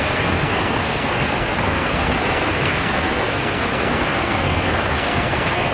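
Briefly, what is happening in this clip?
Water from small waterfalls and a mountain stream rushing steadily.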